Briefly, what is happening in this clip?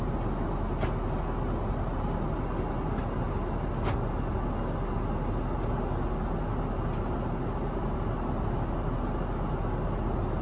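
Steady cabin noise inside an Airbus A330-900neo airliner in flight: an even rushing roar of airflow and its Rolls-Royce Trent 7000 engines.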